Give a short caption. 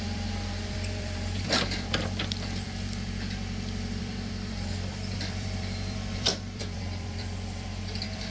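Diesel engine of heavy earthmoving machinery running under load, its note wavering up and down as it works. Several sharp metallic clanks come through at intervals.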